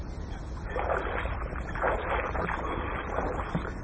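Water sloshing and splashing in irregular bursts that start about a second in, over a steady low rumble of wind on the microphone, with one short sharp knock near the end.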